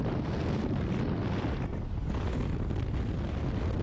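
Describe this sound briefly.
Loud rushing wind buffeting a helmet-mounted camera microphone, at the open door of a jump plane and on through the exit into freefall.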